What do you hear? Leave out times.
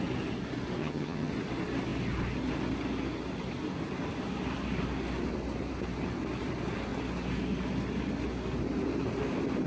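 A tour boat's motor running steadily at cruising speed, with water washing past the hull and wind buffeting the microphone.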